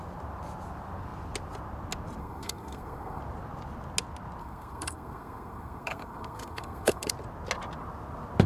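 Sharp plastic clicks and snaps from handling an RC transmitter and a utility knife, irregular and scattered over a steady low hiss, with a louder clatter of knocks near the end.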